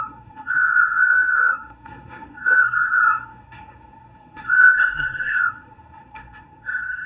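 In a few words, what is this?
parrot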